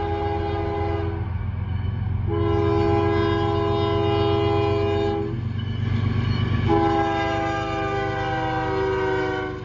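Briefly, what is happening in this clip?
Union Pacific GE Evolution-series (GEVO) diesel locomotive sounding its air horn for a grade crossing: a run of long chord blasts with one short one, and the last long blast dropping in pitch as the locomotive goes past. The low rumble of the lead and trailing diesel locomotives builds underneath and is loudest as they pass.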